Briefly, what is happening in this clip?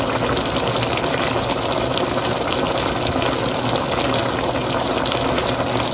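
Pork pieces cooking in soy sauce and their own released juices in a pan, a steady bubbling sizzle with many small pops.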